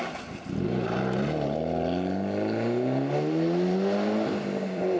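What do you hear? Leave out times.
Rally cars driven flat out on a special stage, one after another. Their engines rev hard, the pitch climbing through each gear and dropping back at each shift or lift.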